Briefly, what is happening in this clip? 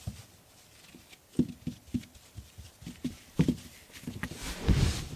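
Soft thumps and taps as a kitten paws and pounces on a felt mouse toy and ball on a foam mat.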